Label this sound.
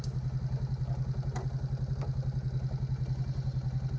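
vehicle engine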